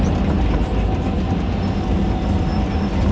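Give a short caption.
Caterpillar 320D2 hydraulic excavator heard from inside its cab: the diesel engine running steadily under working load, with a couple of sharp knocks as the bucket works soil and stone.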